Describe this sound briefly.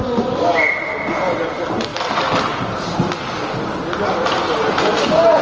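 Indistinct voices of spectators and players at an ice rink.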